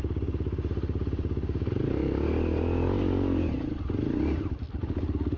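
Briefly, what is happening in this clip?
Enduro dirt bike engine running under throttle.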